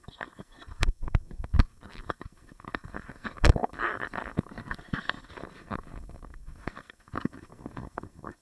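Close handling noise on a GoPro camera fitted to a Fetch dog harness: hands rubbing and scraping against the housing and mount, with several sharp knocks, the loudest about three and a half seconds in. The rubbing dies away near the end.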